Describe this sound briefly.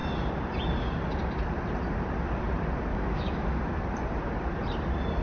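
Steady outdoor background rumble, like distant traffic.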